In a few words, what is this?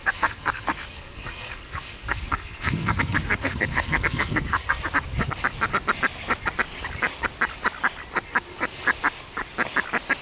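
duck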